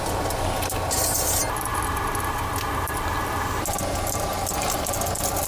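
Light metallic clicks and clinks of aluminum jig parts being handled and fitted together, and an Allen key working a bolt in an aluminum extrusion, the clicks coming thicker near the end. A steady hum sits underneath.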